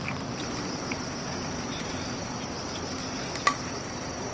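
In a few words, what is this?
cat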